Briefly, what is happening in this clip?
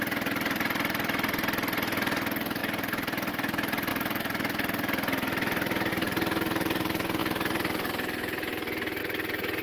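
Kohler K-series single-cylinder engine running steadily on propane, after its mixture was leaned out, and driving the belt-driven Ingersoll Rand air compressor pump as it builds tank pressure.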